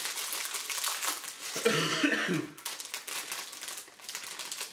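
Crinkling of a plastic snack bag being worked open by hand, a dense run of irregular crackles, with a brief sound from a voice about two seconds in.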